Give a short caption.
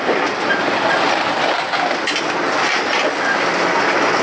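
Lisbon tram running on its rails, heard from inside the car.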